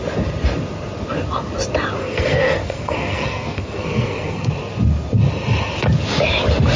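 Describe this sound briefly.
A person whispering in short, broken phrases, with scattered clicks and rustles close to the microphone.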